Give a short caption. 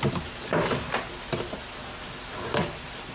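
Irregular knocks and clicks of a rubber fan belt and the metal pulleys of a Whirlpool washing machine being handled as the belt is refitted over the motor and drum pulleys. About eight short knocks.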